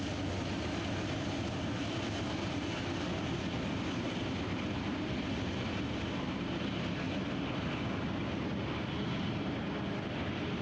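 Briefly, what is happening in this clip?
Norfolk Southern freight train passing, led by several diesel-electric locomotives.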